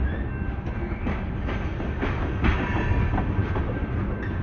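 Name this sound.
freight train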